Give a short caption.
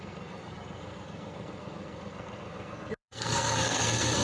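A John Deere tractor runs a PTO-driven flail mulcher that shreds piles of olive pruning branches: a steady engine drone under the dense crunching of wood being chopped.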